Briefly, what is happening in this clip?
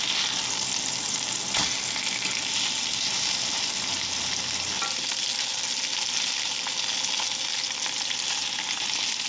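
A knife cutting avocado and red onion on a plastic cutting board: a handful of sharp knocks of the blade on the board.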